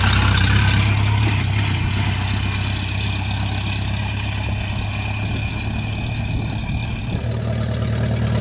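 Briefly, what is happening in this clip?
Engine of an old open military-style jeep running steadily as it drives along a dirt track, a low even hum.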